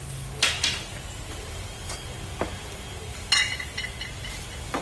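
Sharp knocks and clinks from handling a broom among clay garden pots: two loud ones about two thirds of a second in, a ringing clink about three and a half seconds in, and a few softer knocks, over a steady low rumble.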